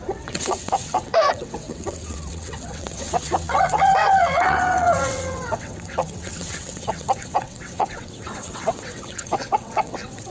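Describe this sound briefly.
Domestic chickens: hens clucking in short separate calls.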